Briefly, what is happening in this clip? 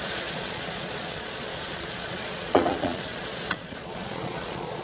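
Pufferfish pieces sizzling steadily as they are stir-fried in a nonstick wok, with a metal ladle scraping and knocking against the pan at irregular intervals.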